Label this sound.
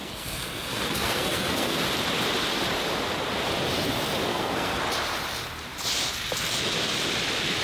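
waves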